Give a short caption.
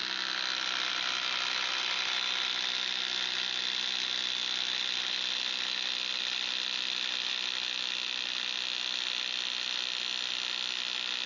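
Power drill boring holes into a large rock, running steadily.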